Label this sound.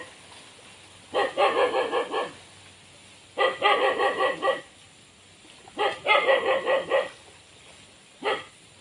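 dog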